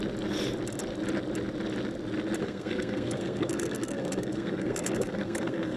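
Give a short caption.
Mountain bike being ridden: a steady rolling hum with frequent small rattles and clicks.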